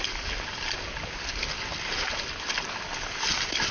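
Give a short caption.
Rain falling with water running and sloshing.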